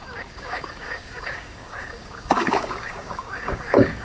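Water splashing at the side of a boat as a pike is released by hand, with a short splash about two and a half seconds in and a sharper, louder splash near the end.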